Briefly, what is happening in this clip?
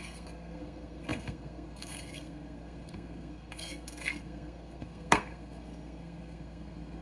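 A metal spoon clinking and tapping against dishes in irregular bunches of small clinks while marinade is scooped and spread.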